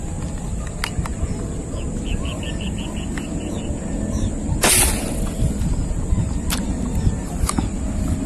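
A scoped fishing gun fires a single shot about four and a half seconds in, a sharp crack, with a few faint clicks before and after.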